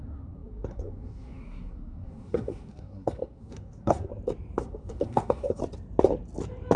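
Paper cups being slid and set down on a wooden table: irregular light taps and knocks. The taps come thick and fast from a couple of seconds in.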